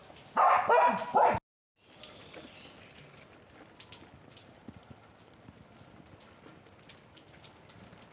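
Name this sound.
dog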